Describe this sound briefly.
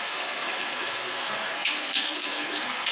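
Bathroom tap running steadily into a sink while water is scooped and splashed onto the face to rinse off soap.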